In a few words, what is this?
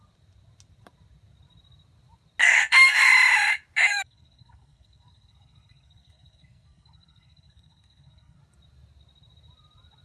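rooster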